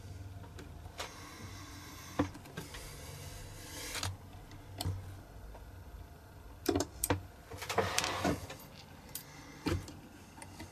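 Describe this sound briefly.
Small metal parts being handled and fitted in a metal jig.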